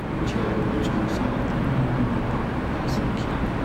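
A steady low rumbling noise that builds slightly louder, with a few faint light scratches over it, likely a marker on the whiteboard.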